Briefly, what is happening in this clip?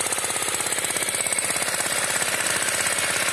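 Kisankraft petrol engine on a single-bucket milking machine running steadily and loudly, driving the vacuum pump.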